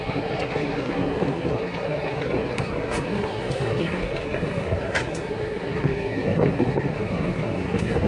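A motorboat's engine running steadily as the boat moves over open sea. Gusty low rumbles of wind on the microphone come in over the last few seconds.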